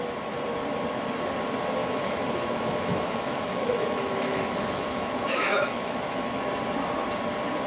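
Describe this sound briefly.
Steady interior hum of a Class 345 electric train carriage, with a few faint high tones held throughout. Occasional sharp clicks and knocks.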